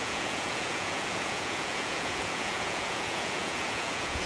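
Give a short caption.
River water rushing, a steady even noise.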